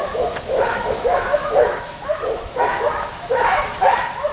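A police dog whining and yipping over and over in short, high, pitch-bending cries, about two or three a second.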